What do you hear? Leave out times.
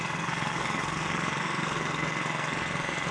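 2013 Lehr 5 hp propane-fuelled four-stroke outboard motor running steadily, a good-running engine that is quiet for a four-stroke.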